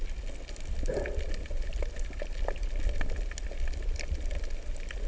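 Underwater sound picked up through a GoPro HD Hero 3's waterproof housing: a muffled low rumble of moving water with many scattered sharp clicks and crackles.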